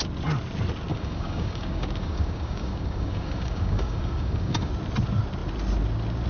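Car engine and tyre rumble heard from inside the cabin while driving slowly, with a few light clicks.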